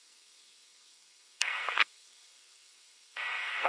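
Aircraft VHF radio heard through the headset. About one and a half seconds in, a short half-second transmission bursts in with a click at each end. Near the end another transmission keys on with a steady hum, and a voice starts to come through.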